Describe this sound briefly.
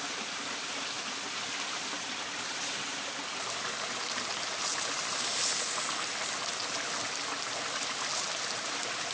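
Steady rushing of a small waterfall and mountain stream.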